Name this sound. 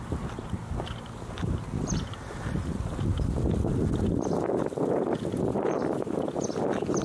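footsteps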